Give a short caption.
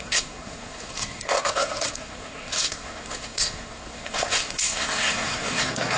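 Camping gear being handled and set down on a canvas groundsheet: a string of light knocks and clinks of metal and glass.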